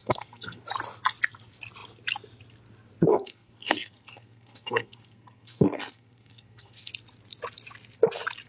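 Close-miked biting and chewing of a soft stuffed sausage (guanchang): irregular mouth clicks and smacks, with a handful of louder bites spread through.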